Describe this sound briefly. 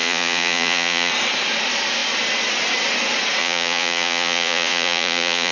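A motor-driven household appliance running steadily with a rushing, airy noise that does not change.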